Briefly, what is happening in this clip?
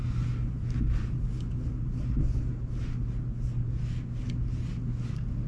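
Soft rustling and scraping of a plastic coil spring being stretched and dragged across a wooden tabletop.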